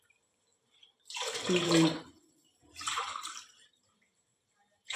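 Water poured from a plastic mug into a pressure cooker full of soaked rice, in short separate pours with pauses between, one glassful at a time.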